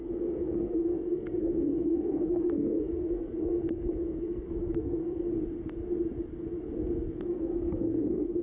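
Muffled underwater sound picked up by a submerged camera in cenote water: a steady low hum with faint ticks about twice a second.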